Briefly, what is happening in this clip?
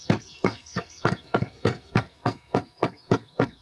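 Steel meat cleaver chopping raw meat into mince on a wooden tree-stump block.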